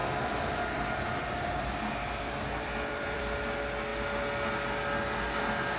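Steady mechanical hum of a wall-mounted air conditioner running, an even drone with a few faint steady tones and no changes.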